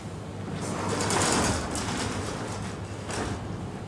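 Sliding chalkboard panel pushed up along its frame: a rumbling scrape lasting about a second, then a shorter rub of a cloth on the chalkboard near the end.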